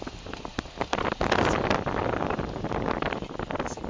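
Vehicle moving over a rough stony track heard through an open window: a dense crackle of loose stones under the tyres, mixed with wind buffeting the microphone, which swells to its loudest about one and a half seconds in.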